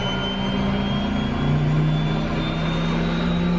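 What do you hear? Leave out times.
Gazelle helicopter's Turbomeca Astazou turboshaft spooling up, heard from inside the cockpit: a high turbine whine climbs steadily in pitch.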